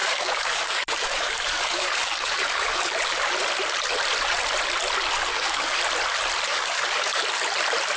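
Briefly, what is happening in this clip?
Shallow stream running over rocks: a steady rush and babble of water with many small splashes and gurgles.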